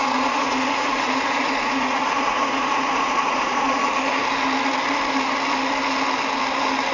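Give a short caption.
High-powered countertop blender running steadily, pureeing cooked vegetables with raw spinach and basil into a creamy green soup.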